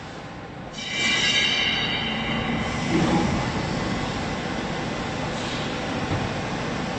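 Hydraulic baler's motor and pump starting up about half a second in, with a loud high-pitched squealing whine for a couple of seconds, then running steadily.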